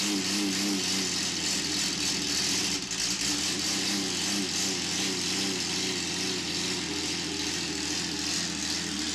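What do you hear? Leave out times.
Porsche 917 K's air-cooled flat-twelve racing engine running freshly started.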